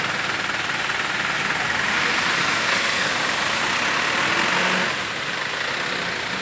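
A light box truck's engine running close by as it moves slowly through a flooded, rain-soaked street, over a steady hiss of heavy rain and water. A louder rushing hiss builds in the middle and drops off suddenly about four and a half seconds in.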